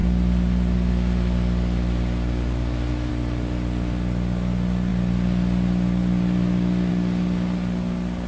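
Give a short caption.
Loud, unchanging electrical hum and hiss on an old home-video soundtrack: a buzz of many fixed tones over a steady noise floor. No sound of the scene itself comes through.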